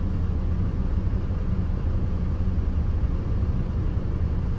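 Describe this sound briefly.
Hong Kong minibus engine and road noise heard from inside the cabin: a steady low rumble.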